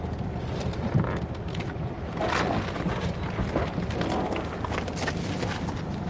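Shuffling, crinkling plastic and scattered knocks as people clamber out through an SUV's open rear tailgate over plastic-wrapped jump seats, against a steady rushing background.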